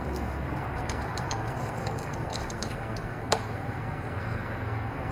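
Light clicks and taps of hands handling parts at a motorcycle's right handlebar switch housing and brake-lever mount, with one sharper click a little past the middle, over a steady low background hum.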